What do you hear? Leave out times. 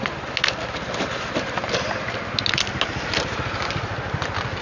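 Light clicks and crackling from plastic wrap and plastic strapping being pulled on a pallet of clay bricks.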